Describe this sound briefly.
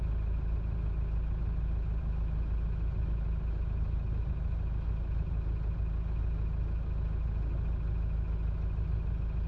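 A towboat's engine running steadily at low speed as a constant low drone, pulling a 45 ft Sea Ray yacht on a tow line.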